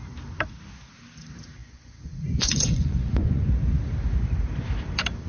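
An Air Arms XTI sub-12 ft-lb air rifle fires once, a sharp crack a little over halfway through. A moment later the pellet strikes the steel saw-blade target and knocks its reset paddle down. A single faint click comes before the shot and a few quick clicks near the end.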